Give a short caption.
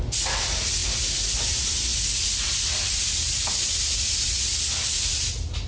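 Compressed-air paint spray gun hissing in spells as the trigger is pulled.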